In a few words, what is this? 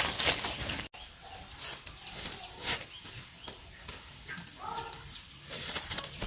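footsteps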